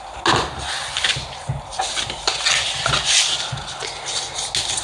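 Scissors snipping cardstock glue tabs, with the paper rustling as it is handled: a string of faint, irregular snips and rustles.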